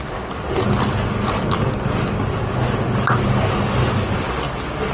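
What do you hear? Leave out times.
A few sharp clicks and knocks.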